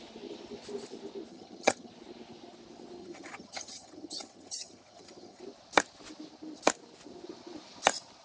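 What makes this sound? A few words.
staple gun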